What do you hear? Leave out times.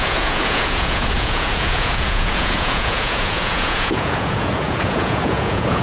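Powerboats with outboard engines running through rough inlet water: engine drone over the rush of wake spray and waves, with wind buffeting the microphone.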